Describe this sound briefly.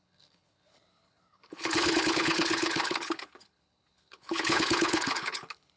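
Small unmuffled piston-valve gasoline engine being pull-started over and over.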